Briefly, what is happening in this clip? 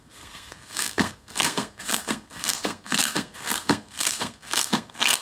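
Hands pressing, stretching and squeezing soft slime.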